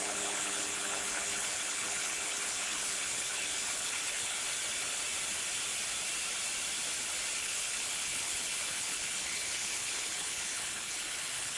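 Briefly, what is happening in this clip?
Steady, even hiss of a large Guillet log bandsaw running idle, its big wheels and blade turning without cutting.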